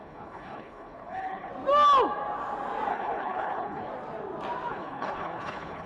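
A spectator's short shout, rising then falling in pitch, about one and a half seconds in, over the hum of voices in an ice rink. A few sharp clacks near the end.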